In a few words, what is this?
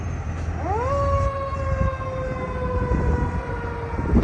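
siren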